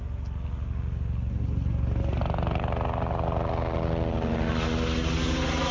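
A World Rally Car's turbocharged four-cylinder engine approaching at speed, getting louder from about two seconds in, its pitch climbing and dropping as it changes gear. A couple of sharp cracks come near the end.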